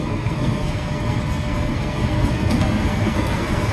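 British Rail Class 86 electric locomotive 86259 approaching slowly at the head of a train of coaches, its running rumble growing steadily louder as it nears.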